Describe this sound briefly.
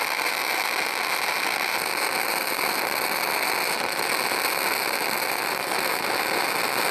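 Self-shielded flux-cored arc welding with .045 wire: the arc crackles steadily and continuously as the gun is dragged along a horizontal fillet weld at about 18 volts.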